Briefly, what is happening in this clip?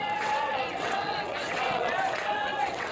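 Baseball crowd's cheering section chanting and shouting in unison, many voices carrying on without a break.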